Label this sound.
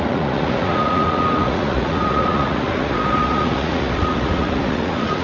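reversing alarm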